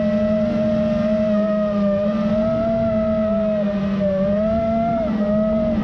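FPV quadcopter drone's motors whining steadily, the pitch wavering slightly up and down.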